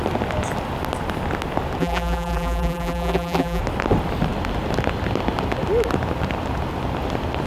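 Steady rain falling, with many scattered sharp drips and taps.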